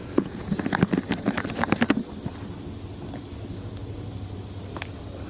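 Handling noise as the phone and its light are moved: a quick run of clicks and knocks for about two seconds, then a couple of single clicks near the end. A steady low mechanical hum runs underneath.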